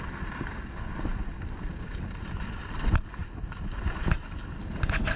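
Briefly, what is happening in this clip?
Skis hissing and scraping over packed snow, with wind rushing over the camera microphone; the scraping surges louder in several bursts, during turns.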